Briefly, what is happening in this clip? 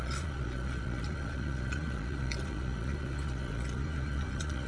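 Small clicks and smacks of eating by hand, fingers picking fries off a plate and chewing, scattered over a steady low hum.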